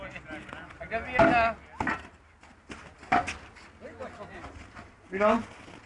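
Sharp bangs from metal milk churns during carbide shooting: one at the start, the loudest about a second in and another about three seconds in, with men's voices between.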